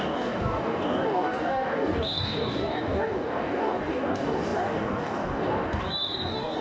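Crowd chatter echoing in an indoor sports hall, with a referee's whistle blown in two short steady blasts, about two seconds in and again near the end, and a handball bouncing on the court floor.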